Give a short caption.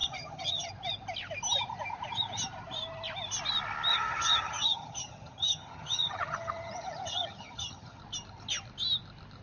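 Great frigatebird colony at close range: males' low warbling display calls and harsher calls, over a steady run of rapid high cheeps from a Galapagos mockingbird.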